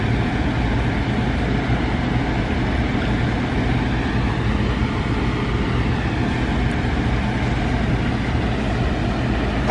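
Steady low hum and rushing noise, with two short clicks near the end.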